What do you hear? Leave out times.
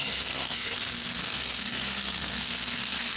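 A DEKO 125 mm angle grinder runs with a sanding disc pressed to a painted tabletop, grinding the green paint off.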